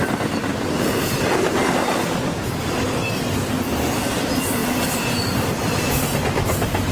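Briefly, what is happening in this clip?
Double-stack intermodal container well cars rolling steadily past: a continuous rumble of steel wheels on rail, with clicks and clatter over the rail joints and a faint wheel squeal now and then.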